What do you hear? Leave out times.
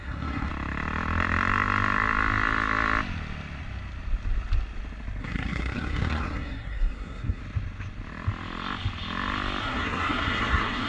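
Dirt bike engine ridden hard, the revs climbing and dropping again and again through the gears, over a low rumble on the helmet camera's microphone.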